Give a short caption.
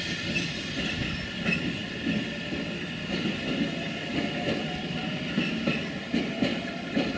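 JR Central 313 series electric train pulling out of a station.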